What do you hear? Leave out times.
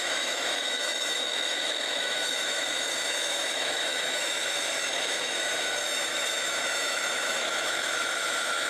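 Corded circular saw running at speed and cutting through a wooden board, a loud steady whine over the rasp of the blade in the wood.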